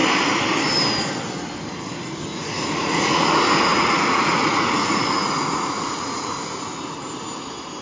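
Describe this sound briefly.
Kingcat RC model jet's turbine running while the model taxis, a high whine that glides up and down in pitch and swells and fades several times.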